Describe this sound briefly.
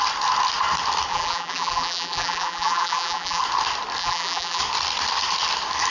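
Kitchen spoon pressed and rubbed over folded baking paper, crushing oven-dried saffron stigmas into powder: a continuous run of small scraping clicks and paper crinkles.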